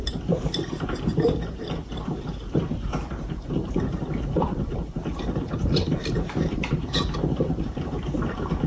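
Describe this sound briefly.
Small pickling cucumbers being packed by hand into a glass mason jar: faint knocks and rubbing of cucumbers against the glass, with an occasional light clink of the jar on the counter.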